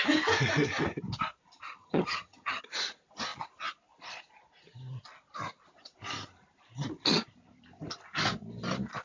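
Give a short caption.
Dogs play-fighting, with play growls in short, irregular bursts.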